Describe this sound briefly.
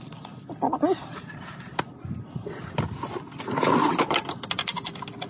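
Small irregular clicks, ticks and rubbing as a gloved hand screws a new oil filter onto its mount by hand.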